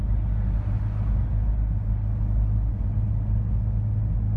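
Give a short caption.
Steady drone of tyre and engine noise inside a car cruising at highway speed, with a deep even hum and a faint steady tone above it. Three brief swells of hiss come and go.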